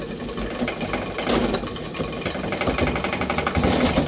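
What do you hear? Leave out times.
Small live-steam engine (a Märklin 4097 engine unit fed from a homemade boiler) running under load, a rapid, even mechanical clatter as it winds the rope drum and hauls a model traction engine up the incline.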